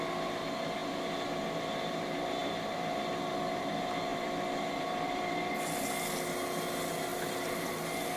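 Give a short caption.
Camshaft grinder running steadily with a mix of motor hum tones while its grinding wheel finishes a main bearing journal of a Viper V10 camshaft under flowing coolant.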